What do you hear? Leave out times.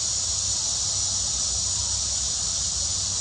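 A steady chorus of insects in undergrowth, a continuous high-pitched drone with no breaks, over a low steady rumble.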